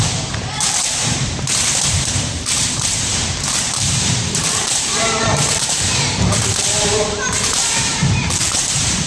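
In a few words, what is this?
jump rope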